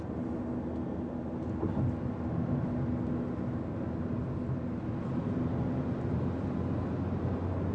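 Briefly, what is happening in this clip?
Steady road noise heard from inside a car cruising on a highway: a low drone of tyres and engine with a faint hum.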